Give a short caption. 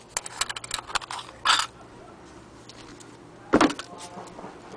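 Handling noises: paper rustling and scattered clicks and scrapes as an old booklet and papers are moved about.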